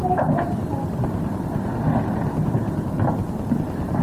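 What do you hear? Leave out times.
Loud, steady low rumble with faint, indistinct voice fragments and a few brief clicks, on a recording ripped from an old cassette tape.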